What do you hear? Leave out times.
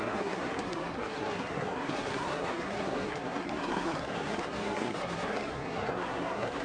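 Steady rush of wind buffeting the microphone on a moving car at road speed.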